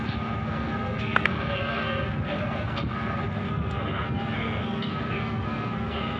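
Steady low rumble of tugboat and ship diesel engines working in the harbour, with a faint steady whine above it. A brief high rising chirp comes about a second in.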